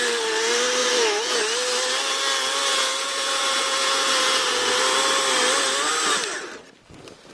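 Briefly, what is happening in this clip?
Greenworks chainsaw cutting through a log.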